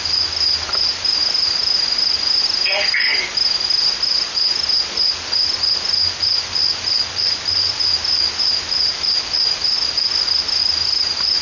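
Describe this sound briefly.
Cricket chirping steadily in a fast, even run of high-pitched chirps.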